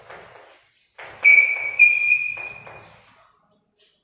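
Chalk scratching across a blackboard in short writing strokes, with two sudden high-pitched chalk squeaks about a second and a half and two seconds in that ring and fade over about a second.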